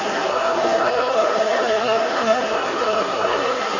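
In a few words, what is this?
hair dryer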